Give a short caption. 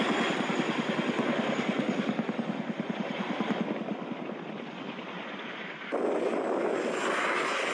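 Boeing CH-47 Chinook tandem-rotor helicopter flying low past, its rotors giving a fast, steady chop over turbine noise.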